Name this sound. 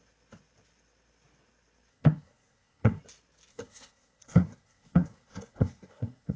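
ball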